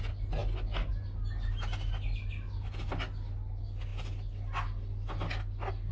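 Kitchen knife slicing fresh red chilis lengthwise on a plastic cutting board: about a dozen irregular knocks and clicks of the blade against the board, over a steady low hum.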